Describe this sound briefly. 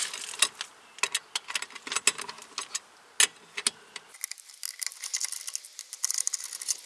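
Ratchet wrench working the lug nuts off a car's front wheel: a run of irregular small metallic clicks and ticks.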